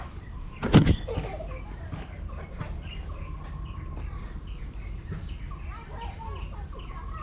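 Small birds chirping and calling over and over, short rising and falling notes with a few held whistles. About a second in there is one loud, close thump.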